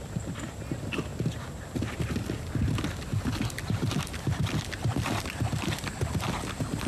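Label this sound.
horse hooves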